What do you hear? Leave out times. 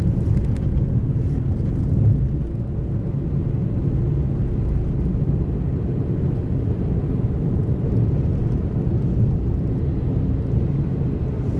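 A car driving at a steady speed on a highway: continuous low road and engine rumble with no change in pace.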